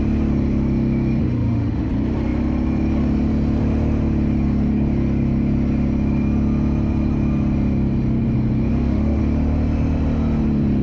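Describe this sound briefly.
Honda Rancher 420 ATV's single-cylinder engine, bored out to 500, running under way, its pitch dropping and climbing again several times as the throttle is eased off and opened.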